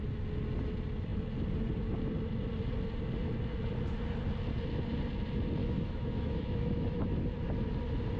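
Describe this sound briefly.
Wind rushing over the microphone of a bike-mounted camera while riding on asphalt.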